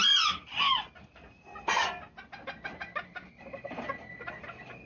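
Miniature chickens clucking, with a loud squawking call right at the start and another about two seconds in.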